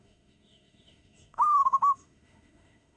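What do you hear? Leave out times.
Local-strain zebra dove (perkutut) cooing.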